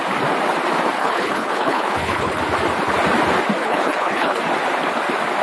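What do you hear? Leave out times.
Stream water rushing steadily over rocks, a constant hiss of flowing water.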